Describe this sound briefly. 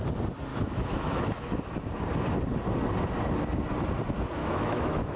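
Wind buffeting the microphone of a Honda Gold Wing touring motorcycle riding at road speed, with a steady low hum of the bike's flat-six engine and road noise underneath.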